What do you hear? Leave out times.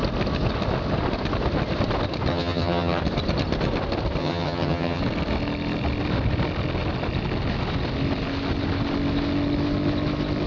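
Vintage two-stroke Lambretta and Vespa scooter engines running at road speed, the engine note climbing slowly in long pulls.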